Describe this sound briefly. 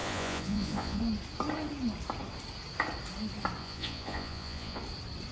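Insects trilling on a steady high note on a summer night, with scattered light clicks and taps.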